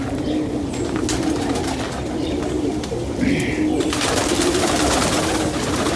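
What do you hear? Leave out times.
Domestic pigeons cooing steadily in a loft, a continuous low wavering murmur.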